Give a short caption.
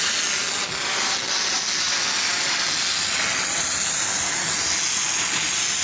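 Car-wash foaming machine (a stainless-steel foam box) spraying a jet of foam from its nozzle onto a corrugated metal wall: a steady, loud hiss.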